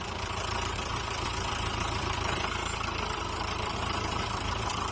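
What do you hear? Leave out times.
Ford tractor engine running steadily under load as the tractor, a pole lashed across its rear wheel, drives itself out of a mud hole.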